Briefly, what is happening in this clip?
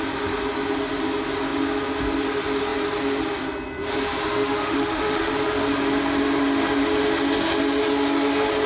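Union Pacific 4014 "Big Boy" steam locomotive's whistle sounding several pitches at once as it approaches. It blows loud long blasts in a long, long, short, long pattern, the grade-crossing signal.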